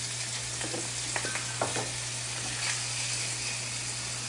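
Bone-in pork chops sizzling steadily on a hot ridged grill pan, with a few faint pops, over a low steady hum.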